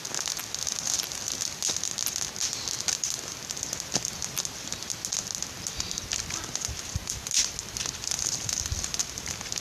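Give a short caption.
Small campfire of dry twigs and branches crackling, with sharp snaps of dry twigs being broken and piled onto it.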